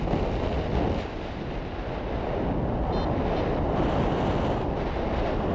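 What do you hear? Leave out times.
Wind rushing over the microphone of a paraglider's onboard camera in flight.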